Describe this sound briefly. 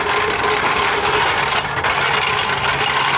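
Metal tools and hardware clinking and clattering in quick, irregular succession during work on a car's wheel and suspension.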